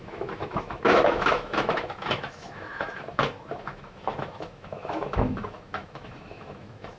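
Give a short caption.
Hard plastic clicks, knocks and rattles of a Ben 10 Rustbucket toy RV playset being handled and unfolded, its roof panel lifted and its side walls swung open.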